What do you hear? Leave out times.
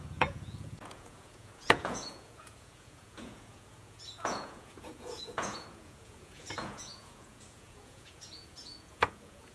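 Meat cleaver chopping raw quail on a thick wooden chopping block: irregular sharp chops with pauses between them, a few much louder than the rest.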